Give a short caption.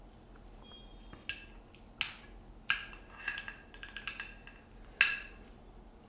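A series of sharp, ringing clinks as crab shell and fingers knock against a glass plate during hand-eating.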